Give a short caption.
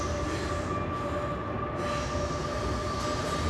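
Jump rope doing double-unders.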